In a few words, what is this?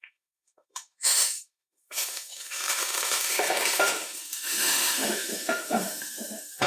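sizzling food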